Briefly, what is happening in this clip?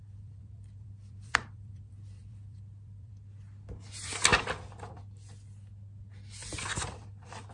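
Study-desk handling sounds: scattered light knocks, taps and paper rustles as books, pens and a highlighter are moved and used on a desk.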